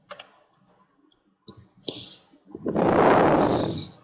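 Scattered light clicks of a computer keyboard and mouse. Then, a little under three seconds in, a loud rush of noise lasting about a second and a half.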